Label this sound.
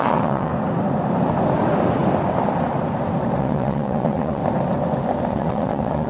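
car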